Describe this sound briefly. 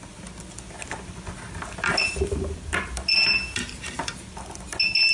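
Multimeter continuity beeper.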